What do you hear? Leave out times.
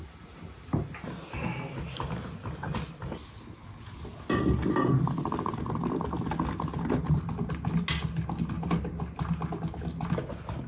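Clicks and scrapes of a hand jar-sealing key turning metal lids onto glass jars.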